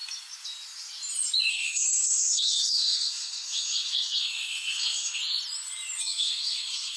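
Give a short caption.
Songbirds singing: quick trilled and chirping phrases coming in several bursts.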